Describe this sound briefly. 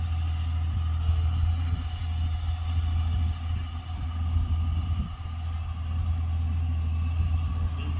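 Farm tractor towing a forage harvester and wagon.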